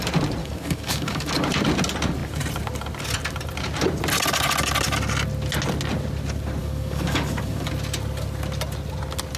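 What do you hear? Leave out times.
Three-week-old rabbits chewing feed pellets from a metal feeder: faint, irregular small clicks and crunches.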